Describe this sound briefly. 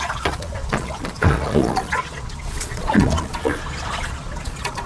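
Water lapping and slapping against the hull of a small boat at sea: soft, irregular sloshing with a few louder slaps.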